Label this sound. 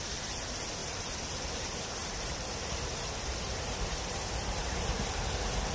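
insects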